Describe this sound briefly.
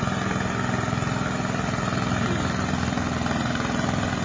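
Boat engine running steadily, a loud even drone.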